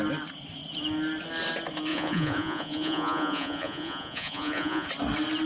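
Bullfrogs calling: a low note repeated in short runs of about half a second to a second, over a steady high insect drone.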